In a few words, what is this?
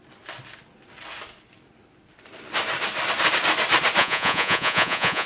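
pouring cereal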